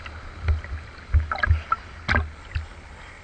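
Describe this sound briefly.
Small sea waves lapping against a camera bobbing at the water surface. The sound is a low, muffled steady rumble with irregular sharp knocks as the water slaps against it.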